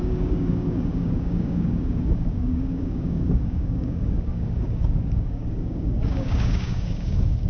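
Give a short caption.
Wind rushing over the microphone mixed with churning wake water, with a boat engine running underneath, as a parasail harness is towed low over the sea.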